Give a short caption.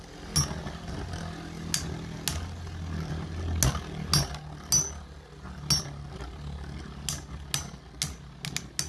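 Two Beyblade spinning tops (Rock Leon and Samurai Ifrit) whirring in a plastic stadium and clacking against each other again and again.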